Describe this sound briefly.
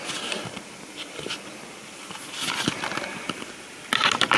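Model railway trains running on the layout's track.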